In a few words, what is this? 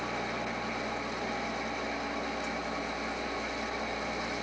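metal lathe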